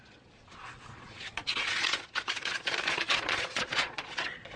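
A sheet of paper being handled and unfolded, giving a stretch of crackly rustling with quick crinkles.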